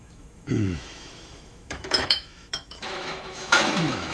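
Handling noise from home-brewing gear: a few sharp clinks and knocks about two seconds in, then a longer scraping rush near the end, with a short falling tone about a second in.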